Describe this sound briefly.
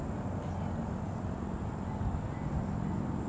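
Steady outdoor background noise: a low rumble under a faint, even high-pitched hiss, with a few soft clicks.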